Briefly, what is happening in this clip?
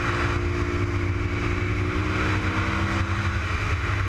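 Honda RC51's 1000 cc V-twin engine at speed on a race track, its note climbing and dropping back several times as the throttle opens and the rider shifts and slows for corners, with a steady rush of wind over it.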